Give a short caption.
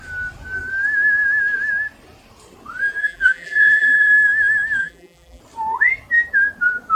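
A person whistling a wavering tune in four short phrases with brief pauses between them, the third opening with an upward swoop.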